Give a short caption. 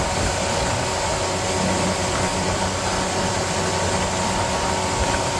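A small boat's engine running steadily while the boat is under way, with a steady hum over a constant rushing of wind and water.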